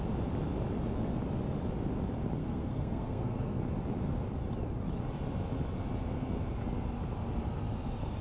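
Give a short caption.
Triumph Tiger 800's three-cylinder engine under way.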